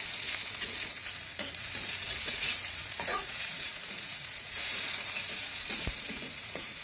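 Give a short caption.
Sliced shallots, garlic, onion, chillies, tomato and bay leaves sizzling in hot oil in a stainless steel wok, with the metal spatula scraping and clinking against the pan as they are stir-fried.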